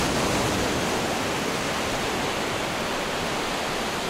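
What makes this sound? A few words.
ambient noise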